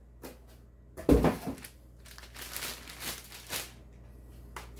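Unboxing handling noise: a cardboard box is moved and set down with a loud thump about a second in, followed by a couple of seconds of packaging rustling and crinkling, and a short click near the end.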